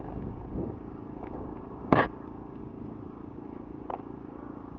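An engine idling steadily in the background, with one sharp knock about two seconds in and a lighter click near four seconds.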